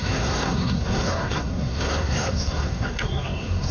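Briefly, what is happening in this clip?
Eating sounds: noodles being slurped and chewed, with a few sharp clicks of chopsticks and a metal spoon against ceramic bowls.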